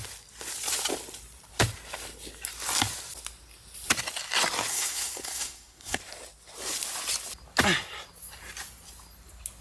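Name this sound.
hoe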